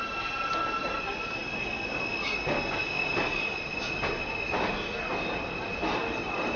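New York subway train pulling out of the station and picking up speed, with a steady high-pitched squeal held throughout and regular clacks of the wheels over the rail joints, about one and a half a second.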